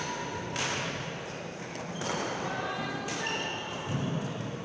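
Badminton rackets striking shuttlecocks: a few sharp cracks that echo around a large sports hall. Trainers make short high squeaks on the court floor between them.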